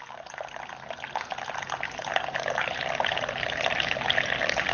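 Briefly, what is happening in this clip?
Coffee being poured into a mug.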